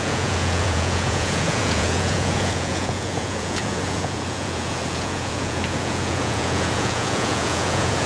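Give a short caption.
Sea surf washing and breaking among shoreline boulders: a steady rushing noise, with a low rumble of wind on the microphone that swells and drops.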